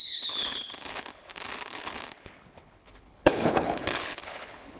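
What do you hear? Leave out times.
Christmas Gift 56-shot 500 g fireworks cake (W55097) firing.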